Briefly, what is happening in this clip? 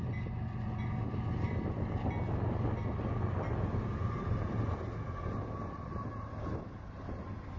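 A CSX diesel freight train passing close by.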